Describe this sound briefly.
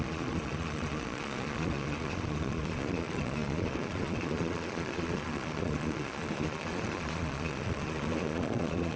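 Steady low rumble of heavy ground equipment engines running.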